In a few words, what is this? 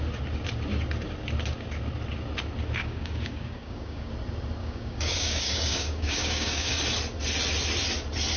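brush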